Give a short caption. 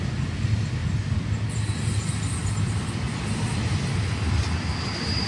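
Double-stack container train's well cars rolling past on a curve: a steady rumble and rattle of wheels on rail.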